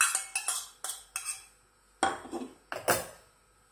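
Stainless-steel plate and small steel bowl clinking together as a soft ingredient is knocked off the plate: a quick run of sharp clinks in the first second and a half. Then two louder clinks and scrapes of a steel spoon in the bowl, a little after two seconds and around three seconds.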